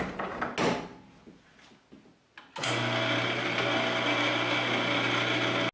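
Two brief rustles, then an electric printing press running steadily for about three seconds with a low motor hum, its bed carrying the inked woodblock and paper under the felt blankets through the roller; the sound cuts off suddenly.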